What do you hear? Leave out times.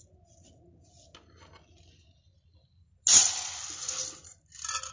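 Uncooked rice being scooped from a metal pot with a small metal tin and poured into a bowl, measured out by the tinful: grains rustling and pattering, with light clinks of the tin against the pot.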